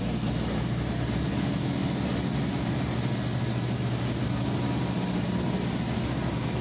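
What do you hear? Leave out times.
Heavy diesel machinery running steadily: a loud, even low drone with a constant hiss above it.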